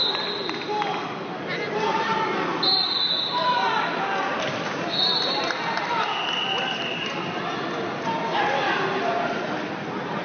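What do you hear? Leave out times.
Voices and chatter echoing in a large gymnasium.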